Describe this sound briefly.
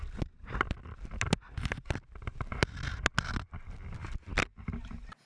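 An alligator biting and shaking a camera.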